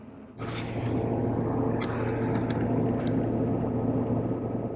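Truck driving at road speed: steady engine and road noise with a low hum, starting about half a second in and dropping away near the end, with a few faint ticks in the middle.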